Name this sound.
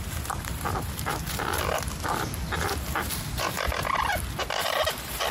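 parakeet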